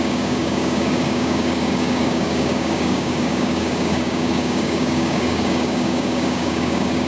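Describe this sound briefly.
Single-engine Cessna's piston engine and propeller droning steadily in level flight, heard from inside the cabin, with steady low tones over a constant rush of noise.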